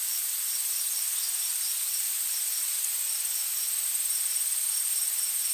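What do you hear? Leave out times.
Insect chorus.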